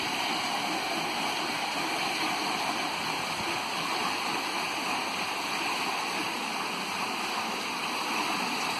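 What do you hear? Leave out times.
Steady rushing of millstream water running through the mill's sluice channel and over stones, even and unbroken.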